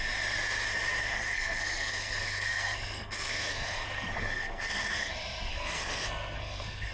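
Pressurised air or vapour hissing loudly and steadily, cutting out briefly every second or two, over a low steady rumble.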